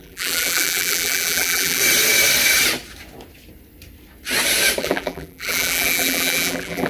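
LEGO Mindstorms NXT servo motors whirring as the robot car drives, in three runs: one of about two and a half seconds, then two shorter ones close together.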